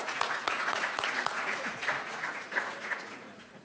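Audience applause after a speaker is thanked. One set of loud, sharp claps comes about four a second and stops about one and a half seconds in, and the rest of the applause then dies away.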